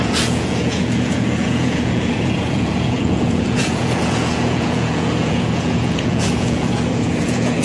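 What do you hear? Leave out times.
A motor or engine running with a steady low hum, with a few short sharp clicks scattered over it.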